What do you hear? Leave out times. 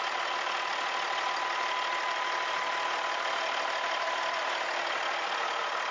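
Caterpillar 3406B inline-six diesel engine of a semi truck idling steadily.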